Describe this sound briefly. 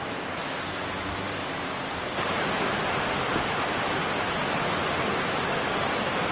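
Steady rush of flowing water.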